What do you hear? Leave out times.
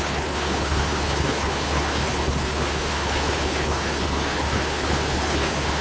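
Steady rush of wind and water with a low engine drone, heard from aboard a moving river cruise boat.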